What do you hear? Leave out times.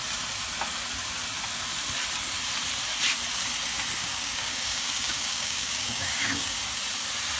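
French fries deep-frying in a large pot of bubbling oil, with beef patties and onions frying in a pan beside them: a steady, even sizzle.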